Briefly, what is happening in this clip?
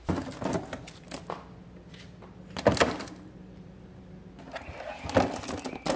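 Plastic food-storage containers with clip-lock lids knocking and clacking as they are set down and slid into a freezer door bin, a series of sharp hard-plastic knocks.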